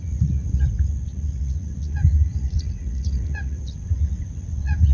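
Outdoor ambience with a low, flickering rumble like wind on the microphone, faint scattered short bird chirps, and a steady high insect drone.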